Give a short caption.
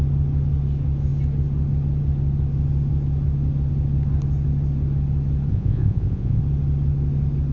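Bus engine running with a steady low drone, heard from inside the passenger cabin of a double-decker bus.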